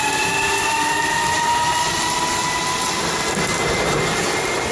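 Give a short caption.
Stuttgart S-Bahn electric train pulling away.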